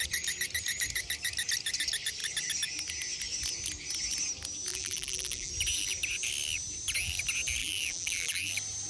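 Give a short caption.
Swiftlet calls of adults and chicks: dense, high-pitched chirping and buzzing trills with no break, a high chirp repeating steadily throughout.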